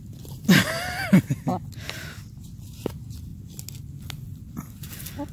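Hens pecking and scratching in loose soil while foraging for worms, making scattered sharp clicks and short rustles. About half a second in there are two short low clucks.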